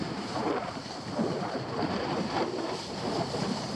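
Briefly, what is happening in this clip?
Skis scraping over groomed, packed snow during a downhill run, with wind rushing over the action camera's microphone: a steady rushing noise that rises and falls in level.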